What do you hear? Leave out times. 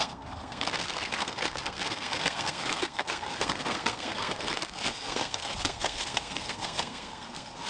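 Thin plastic masking sheet crinkling and rustling as it is pulled off a car body and bunched up by hand, a dense run of small crackles.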